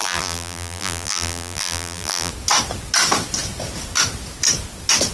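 Homemade slime being poked and pressed with fingertips, giving short, sharp clicking pops at an even pace of about two a second.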